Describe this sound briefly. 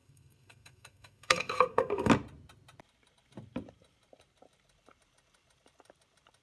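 Kitchen handling sounds: a scattered series of clinks and knocks of metal utensils against pots and dishes, some sharp and briefly ringing.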